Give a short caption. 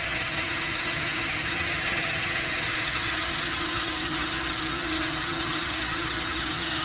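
Align T-Rex 500 electric RC helicopter flying: a steady high whine from its motor, gears and spinning rotor blades, sweeping up and down in pitch a few times as it manoeuvres.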